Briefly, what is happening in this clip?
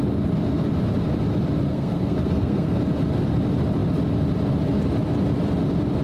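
Steady cabin noise inside an Embraer E190 airliner in flight: the even drone of its twin GE CF34-10E turbofan engines and the rush of air over the fuselage, with a low steady hum running under it.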